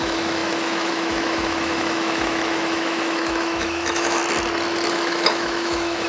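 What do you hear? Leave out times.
Electric hand mixer running steadily at one constant pitch, its beaters whirring through cream cheese and curd cheese in a glass bowl.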